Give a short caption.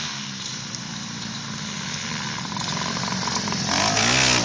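Motocross bike engine running hard, its pitch rising and falling again and again with the throttle.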